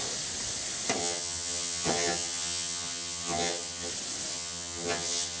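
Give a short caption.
Cabbage slaw and ground meat, wet with soy sauce and sherry, sizzling on a hot Griddle Master steel griddle top as two metal spatulas stir and scrape across the plate. Steady sizzle.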